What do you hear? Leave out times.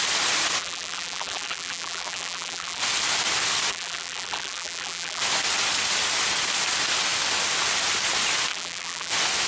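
Steady rain falling, an even, unbroken hiss with a few sharper drop ticks now and then.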